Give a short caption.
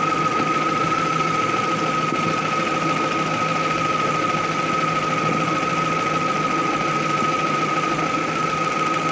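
Car engine idling rough and misfiring, with a steady high whine over it. The misfire comes from a spark plug wire on a wasted-spark coil leaking current to ground.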